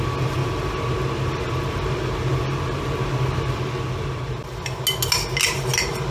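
Water boiling in a large pot over a steady low hum, then several sharp metallic clanks about four and a half to five and a half seconds in as a stainless steel bowl and utensils are handled.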